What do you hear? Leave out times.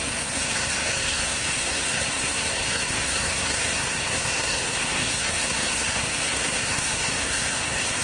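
2013 Ford Ranger diesel engine running at idle, a steady, really loud rough idle that the mechanic takes for a misfire.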